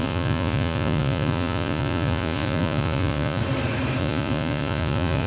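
Lennox Elite Series G60 gas furnace running with its burners lit and draft inducer on, before the circulation blower starts: a steady hum over an even rush.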